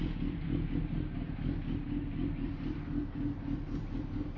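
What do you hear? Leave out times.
Suzuki GSX-R 1000's inline-four engine idling steadily through an aftermarket IXIL twin-outlet exhaust.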